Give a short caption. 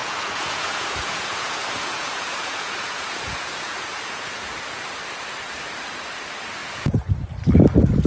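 Steady rush of a mountain creek flowing over rocks.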